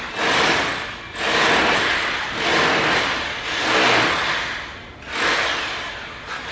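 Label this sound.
power tool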